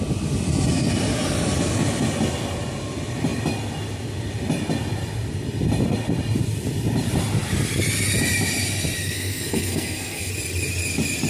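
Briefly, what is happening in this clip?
ONCF double-deck TGV high-speed train passing close: a steady rumble of wheels on rail with rapid clatter.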